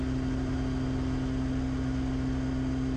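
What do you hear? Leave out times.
RotorWay kit helicopter running at steady speed with its main rotor turning, heard from inside the cockpit: an even engine and rotor drone with a strong hum that holds one pitch throughout.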